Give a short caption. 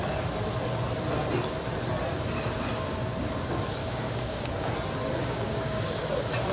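Lobster, garlic and steak sizzling on a hot teppanyaki griddle, a steady hiss.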